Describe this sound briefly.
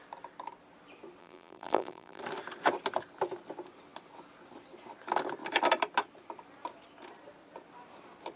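Screwdriver turning out the screws that hold a SaluSpa hot tub pump's plastic housing together.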